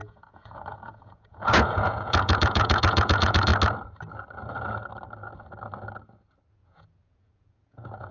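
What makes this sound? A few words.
paintball gun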